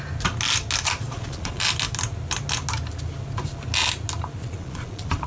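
Handheld adhesive tape runner clicking as it is pressed and run along a strip of cardstock, laying down short tabs of adhesive: a run of irregular faint clicks with a few brief rasps.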